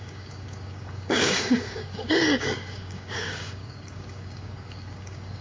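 A kitten lapping water from a stainless steel bowl, a faint run of soft wet ticks. About a second in come a couple of short throaty, cough-like vocal sounds, the loudest thing here, then a softer breathy burst.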